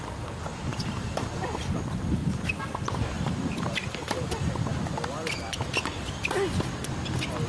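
Tennis balls struck by rackets and bouncing on an outdoor hard court during a rally: a series of sharp pops spaced about a second apart, over a low rumble.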